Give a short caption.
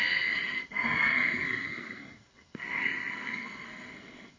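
A man breathing slowly and audibly.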